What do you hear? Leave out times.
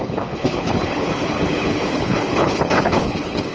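Passenger coaches of an express train running at speed, heard from the side of a moving coach. A steady rush of wheel and wind noise carries irregular clicks from the wheels over the rails, with a faint hum that comes and goes.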